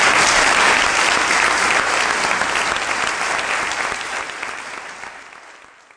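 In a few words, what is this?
applause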